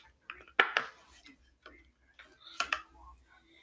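Hard plastic phone case clicking and snapping as fingers pry at it to pull it off the phone: a few sharp clicks, the loudest about a second in and near three seconds.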